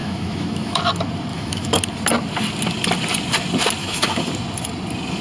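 Scattered light clicks and taps of hands and tools working at a mower's fuel-line connection on the carburetor, over a steady outdoor background hiss.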